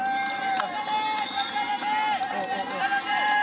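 Voices at the trackside shouting a string of long, drawn-out calls one after another, with a sharp click about half a second in.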